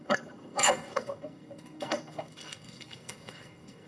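A wooden gate's metal slide-bolt latch being drawn and the gate pulled open: a quick run of sharp clicks and knocks, the loudest just under a second in, followed by lighter scattered clatters.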